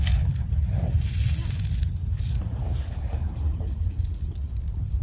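Hands scraping and digging in sand, a soft, irregular crackly rustle, fading somewhat after about two seconds, over a steady low rumble.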